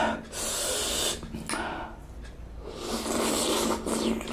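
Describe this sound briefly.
Mouth sounds of eating ripe mango slices: wet slurping and sucking with breaths, in several short bursts with quiet gaps between.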